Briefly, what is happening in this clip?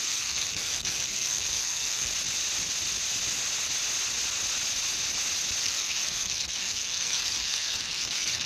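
Steady, loud, high hiss of wind rushing over a motorcycle-mounted camera at road speed, with no engine note showing through.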